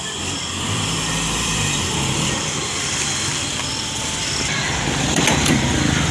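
Small van's engine running at idle while the van is manoeuvred, with two sharp clicks close together about five seconds in and another near the end, from the door being handled as someone gets in.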